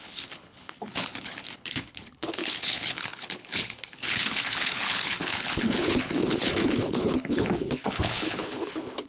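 Wrapping paper crinkling and rustling as it is pulled off a gift-wrapped cardboard box by hand. A few sharp crackles at first, then a denser stretch of rustling from about two and a half seconds in until shortly before the end.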